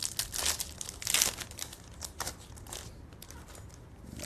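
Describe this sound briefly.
Trading card packs being ripped open by hand, with foil wrappers tearing and crinkling in irregular bursts.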